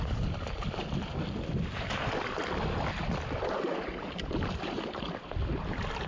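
Strong wind buffeting the microphone in an uneven low rumble, with a hooked rainbow trout splashing at the water's surface as it is reeled in.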